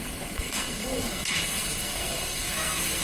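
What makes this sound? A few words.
fishing rod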